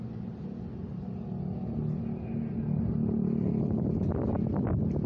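A motor engine running nearby, its steady hum growing louder partway through, with crackling noise on the microphone over the second half.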